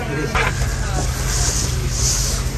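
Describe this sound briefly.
Steady low hum of a parked airliner's cabin air system during boarding.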